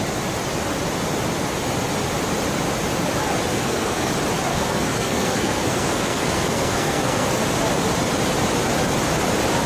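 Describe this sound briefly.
Heavy rain pouring down on a flooded street, a steady rushing hiss of rain and running water.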